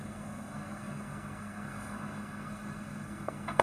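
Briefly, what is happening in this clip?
A steady low hum over faint background noise.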